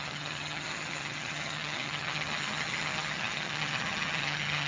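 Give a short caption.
Diesel engines running steadily: a wheeled excavator working as it loads soil into a trailer, with a Massey Ferguson tractor idling alongside.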